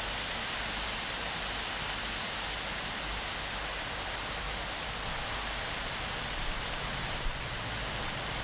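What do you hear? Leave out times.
Heavy torrential rain pouring onto and off a palm-thatch roof in a steady, dense hiss.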